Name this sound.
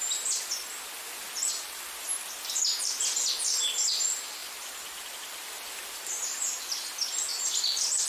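birds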